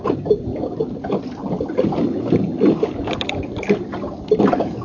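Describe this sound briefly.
Water slapping and gurgling against the hull of a small boat, with scattered light knocks throughout.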